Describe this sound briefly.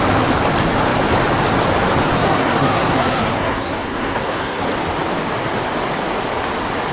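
Small mountain creek running over rocks.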